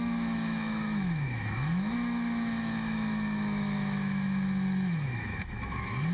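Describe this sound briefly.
Motorcycle engine running at speed, heard from the bike itself over wind rush.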